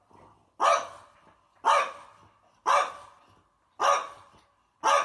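A dog barking five times, about one bark a second, each bark sharp and quickly fading.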